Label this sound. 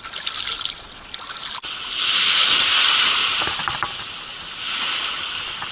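waves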